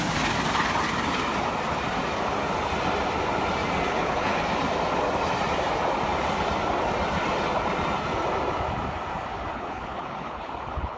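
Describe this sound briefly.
LMS Royal Scot class three-cylinder 4-6-0 steam locomotive No. 46100 and its train of coaches passing through a station.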